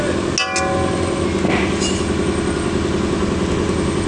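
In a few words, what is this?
cooking utensils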